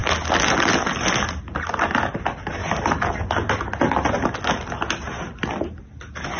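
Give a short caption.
Small plastic bags of diamond-painting drills crinkling as they are handled, in uneven spells with short pauses, and a few sharp clicks.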